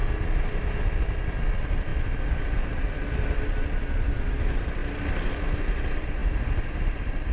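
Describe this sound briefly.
2021 Honda CRF300L Rally's single-cylinder four-stroke engine running steadily while the bike is ridden along a paved road, under heavy, deep wind rush.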